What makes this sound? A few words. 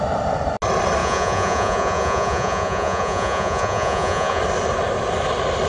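gas torch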